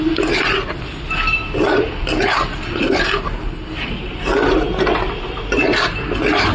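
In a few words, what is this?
spatula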